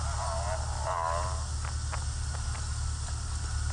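A steady low electrical hum, with a handful of light, separate taps in the second half: fingertips tapping a smartphone's touchscreen to test a new touch panel. A faint voice sounds briefly in the background about a second in.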